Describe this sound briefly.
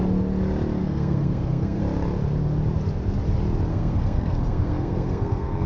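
Gas wok burner under a large mamak-stall wok, running with a loud, steady roar while an egg fries in the oil.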